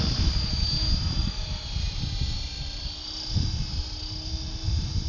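Align T-Rex 450 XL electric radio-controlled helicopter in flight: a steady high-pitched whine from its motor and rotor, joined by a lower steady hum about one and a half seconds in. Gusty wind buffets the microphone underneath.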